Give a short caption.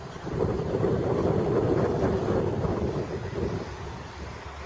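Wind buffeting an outdoor camera microphone, a low rumble that surges and drops in gusts.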